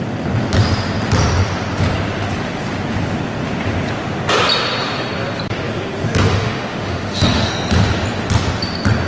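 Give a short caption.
Basketball bouncing on a wooden gym floor, repeated sharp thuds during dribbling and play, echoing in a large hall, with short high squeaks of sneakers on the court.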